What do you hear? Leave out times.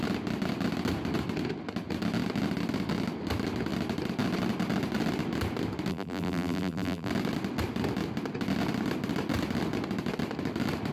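Daytime aerial fireworks.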